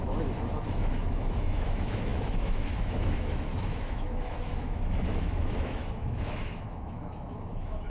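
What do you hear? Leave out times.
Interior of a MAN natural-gas city bus under way: steady low rumble of the engine and road, with rattling and knocking from the body and fittings.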